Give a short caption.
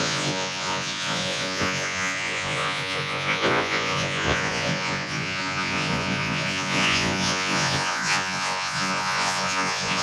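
Salt water splashes out of a plastic basin of mustard greens into a stainless steel sink.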